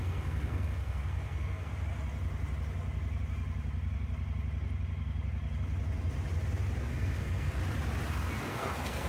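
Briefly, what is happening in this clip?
Honda Pioneer 1000 side-by-side running steadily with a low engine rumble as it drives through a creek, with water splashing around the wheels.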